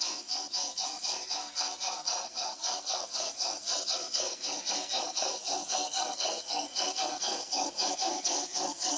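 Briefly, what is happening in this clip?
Steam-locomotive chuffing from the onboard sound system of a G-scale Bachmann Spectrum 2-6-6-2 Mallet model as it runs, a fast, even beat of rasping puffs.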